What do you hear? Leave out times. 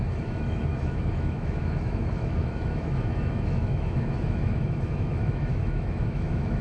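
Steady road and engine noise of a car driving, heard from inside the cabin.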